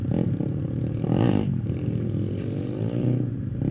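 Pit bike engines revving and running as the bikes ride off. The pitch rises and falls with the throttle, with a sharper rev about a second in.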